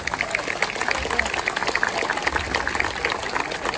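An audience applauding: dense clapping that starts suddenly and holds steady.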